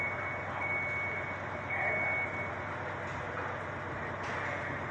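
A vehicle's reversing alarm beeps one high steady tone about once a second and stops about halfway through, over a steady background of street and work noise.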